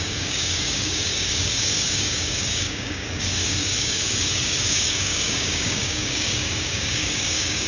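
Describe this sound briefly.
Gravity-feed spray gun hissing steadily as compressed air atomises paint onto a car door.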